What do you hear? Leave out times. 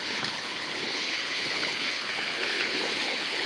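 Four CFM56-type (F108) turbofans of a Boeing RC-135-family jet running at low taxi power, a steady even jet hiss and whine. Gusty wind buffets the microphone throughout.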